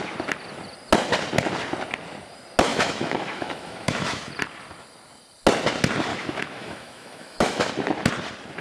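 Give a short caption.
Dominator 'Nishiki Thunder' 20-shot, 200-gram fireworks cake firing in steady sequence.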